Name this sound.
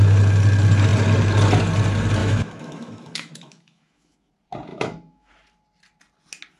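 drill press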